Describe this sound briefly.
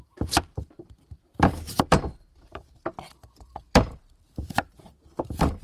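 A kitchen knife slicing a carrot into thin strips on a thick round wooden chopping board.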